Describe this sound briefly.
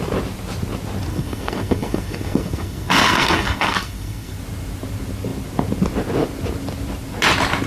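Stiff fabric panels of a backpack being handled and clipped together, rustling and crinkling in several short bursts, with small clicks in between.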